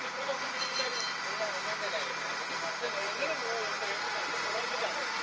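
Boat engine running steadily as the boat moves along the water, with voices talking over it.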